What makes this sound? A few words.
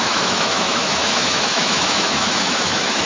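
waterfall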